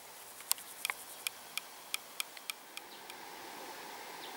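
A run of about nine sharp ticks over two seconds. Then the faint noise of a freight train behind a VL10U DC electric locomotive, growing slowly louder as it approaches.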